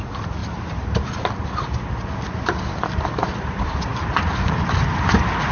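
Oil filler cap on a Toyota RAV4's engine being handled and screwed shut, giving a few sharp, separate plastic clicks about a second apart over a low steady hum.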